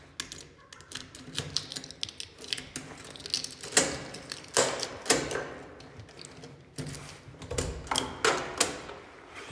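Irregular clattering clicks and knocks, several a second at times, with a few louder knocks around the middle and again about three-quarters through.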